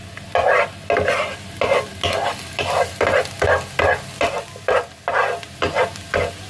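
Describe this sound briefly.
Chopped garlic frying in a little oil in a frying pan, with a faint steady sizzle.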